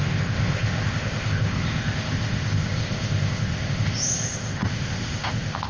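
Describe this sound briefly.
Outdoor ambience: a steady low rumble with three short, high, rising chirps and a few faint clicks.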